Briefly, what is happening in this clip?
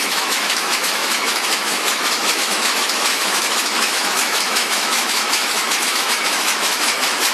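Several power looms running together, making a loud, steady, fast mechanical clatter.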